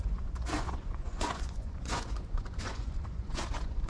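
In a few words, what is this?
footsteps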